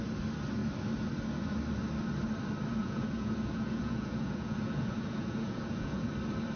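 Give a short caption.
High-output gas wok burner running with a steady rush, with bean sprouts and noodles sizzling in the hot wok.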